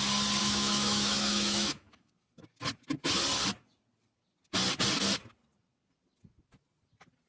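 Milwaukee cordless power tool with a long socket extension driving a 3/8-inch lag bolt through an aluminum angle base plate. It runs steadily for about two and a half seconds with a short break near the start, then comes in two shorter bursts as the bolt is snugged down, and ends with a few faint clicks.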